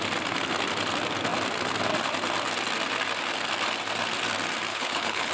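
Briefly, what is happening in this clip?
Supercharged V8 Funny Car drag-racing engines running loud.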